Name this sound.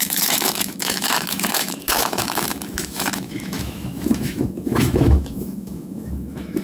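wrapper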